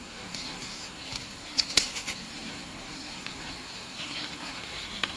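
Scattered light clicks and paper rustling as a folded paper dragon model is handled, with the sharpest click about two seconds in, over a steady low electrical hum.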